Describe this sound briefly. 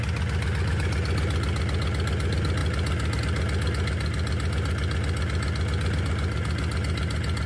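Honda VTX1300 V-twin engine idling steadily after its carburetor cleaning and vacuum-leak repair.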